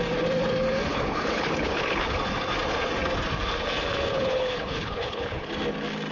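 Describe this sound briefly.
Electric pit bike's 2000 W QS Motor mid-drive motor whining under way, its pitch rising and falling with speed, over a steady rush of wind and tyre noise on a dirt trail.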